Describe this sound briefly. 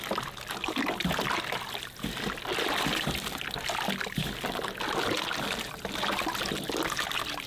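Brine of salt, brown sugar and water sloshing and splashing as gloved hands stir pieces of black cod in a plastic cooler, in irregular swishes and small splashes.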